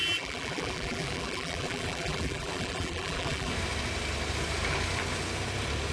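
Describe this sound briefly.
Diesel engine of a Mahindra backhoe loader running steadily as its backhoe arm digs.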